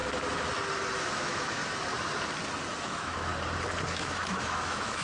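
Safari vehicle engine running as the vehicle creeps slowly through the bush, a low rumble that grows louder about three seconds in, with a few sharp clicks and knocks.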